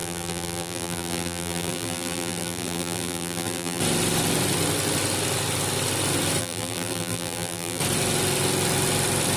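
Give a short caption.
Sewing machine running steadily at speed, its motor humming and its needle stitching in a rapid, even rhythm as it sews an outline around an embroidered patch through fabric held in a hoop.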